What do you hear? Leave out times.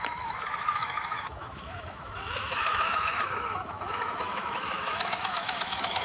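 RC scale rock crawler's electric motor and gear drivetrain whining, the pitch wavering up and down with throttle as the truck climbs over rock ledges.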